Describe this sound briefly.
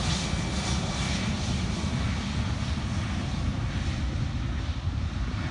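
Jet engines of a Ryanair Boeing 737 spooling up for takeoff.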